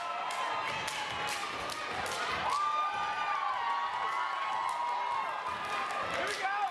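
Step team stomping and clapping on a wooden stage: a run of sharp hits, several to the second, over a crowd cheering and shouting.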